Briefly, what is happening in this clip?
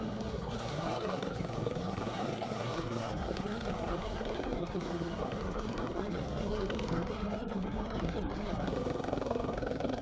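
Firefighting helicopter with a water bucket slung beneath it flying overhead.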